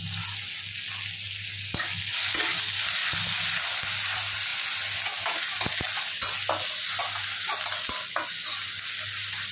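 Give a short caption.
Sliced onions sizzling as they fry in an aluminium wok, stirred with a metal spatula that scrapes and clicks against the pan.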